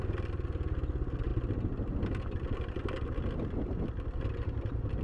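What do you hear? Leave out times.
Royal Enfield Himalayan's 411 cc single-cylinder engine running at low speed over a rough dirt trail, with repeated knocks and rattles from the bike over the bumps.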